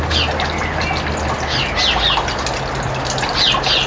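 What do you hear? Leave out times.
A thin stream of water trickling and dripping from a rock ledge into a shallow garden pool, with sparrows giving frequent short chirps.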